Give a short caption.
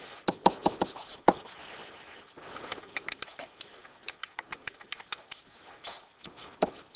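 Light, irregular tapping and clicking from hand work at a desk while a calculation is written out and worked through.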